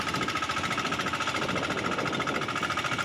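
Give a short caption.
A fishing boat's engine running steadily with a rapid, even pulse.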